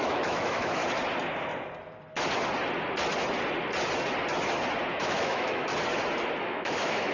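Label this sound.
rifle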